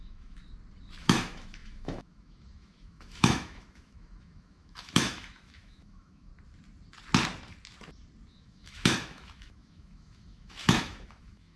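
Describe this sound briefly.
A youth player's baseball bat hitting softly tossed balls in steady batting practice.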